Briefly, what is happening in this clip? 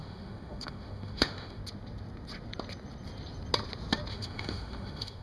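Tennis ball struck back and forth in a groundstroke rally on a hard court.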